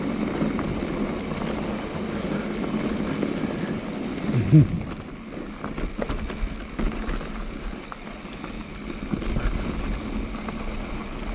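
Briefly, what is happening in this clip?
Electric mountain bike rolling downhill on a rocky dirt singletrack: steady tyre noise over dirt and stones, with frequent small clatters and knocks from the bike over the bumps.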